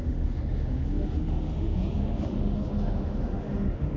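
CityCat catamaran ferry underway, its engines making a steady low rumble heard on board, with voices murmuring faintly over it.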